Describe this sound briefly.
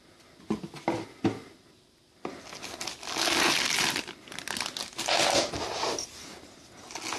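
Plastic packaging bag crinkling as a bagged power adapter and cables are handled and lifted out of a cardboard box, after a few short knocks and scrapes of the box being opened.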